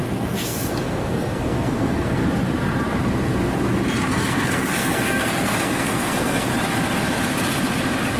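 Diesel-electric locomotive running past on the track below, its engine rumbling over steady road-traffic noise, louder about halfway through as it draws near.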